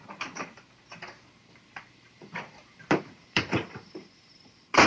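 A string of irregular knocks and bumps over a faint steady hum, with a few louder thuds about three seconds in and the loudest bang just before the end.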